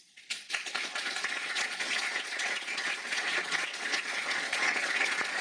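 Audience applauding, a dense steady patter of many hands clapping that starts about half a second in.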